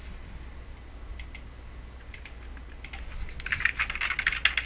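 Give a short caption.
Typing on a computer keyboard while a user name and password are entered.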